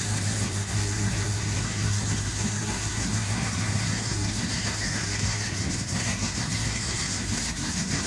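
1969 Dodge Charger R/T's V8 engine idling steadily, a low even hum with no revving.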